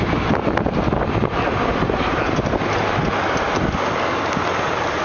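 Wind buffeting the camera's microphone while moving, a steady rough rumbling hiss that eases a little in the low end near the end.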